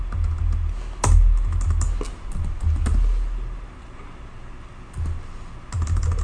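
Computer keyboard keystrokes as a short command is typed: a few scattered key clicks, then a quick run of them near the end, over a low steady hum.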